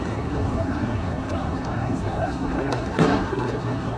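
A baseball pitch smacking into the catcher's leather mitt once, about three seconds in, over a steady background of spectator chatter.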